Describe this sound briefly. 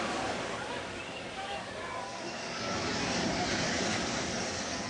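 Surf washing on a beach, with many people's voices and calls mixed in throughout.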